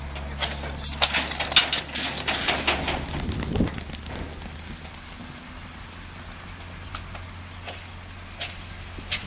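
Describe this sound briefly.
A motor running with a steady low hum.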